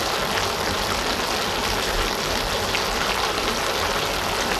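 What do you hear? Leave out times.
Sautéed cabbage, carrots and chicken sizzling steadily in a steel pan on the stove, with one brief click late on.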